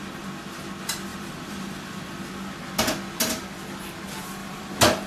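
Indoor room tone: a steady low hum, with three short knocks or clatters in the second half, the last the loudest.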